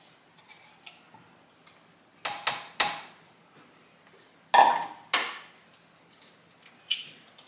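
Kitchen clatter: sharp knocks and clinks of a bowl and utensils being handled on a countertop. They come in three short clusters, the loudest just after four and a half seconds in.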